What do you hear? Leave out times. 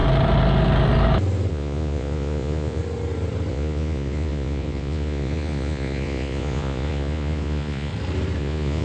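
Side-by-side UTV engine running steadily along an off-road trail.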